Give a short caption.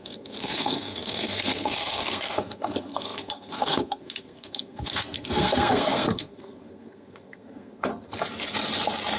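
Wheel pizza cutter rolling through a crisp pan-fried quesadilla and pressing onto a plastic cutting board.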